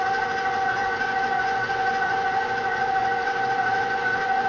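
KitchenAid Professional 6 stand mixer (6-quart, 575 W) running with a steady whine, its dough hook turning flour and water into bread dough.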